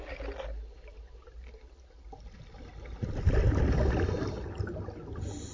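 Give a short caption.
Scuba diver's regulator breathing heard underwater.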